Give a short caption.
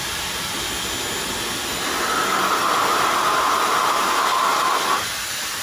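Dyson Supersonic hair dryer running.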